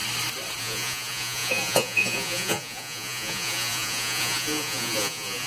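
Minced pork and sliced onion sizzling in oil in a stainless steel frying pan, stirred with a metal spoon. A few sharp clicks of the spoon against the pan come about two to three seconds in.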